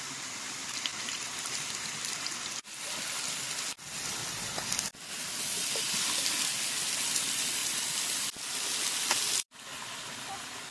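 Horse mackerel sizzling as they fry on a grill pan over charcoal: a steady hiss, heard in a series of short clips with abrupt cuts. It is loudest in the middle stretch.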